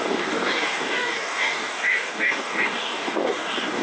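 Waterfowl calling: a quick run of about five short, high call notes in under two seconds, followed by a brief low knock.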